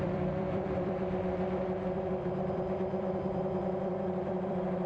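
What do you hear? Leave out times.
DJI Phantom quadcopter's motors and propellers running steadily in flight, heard from its onboard camera.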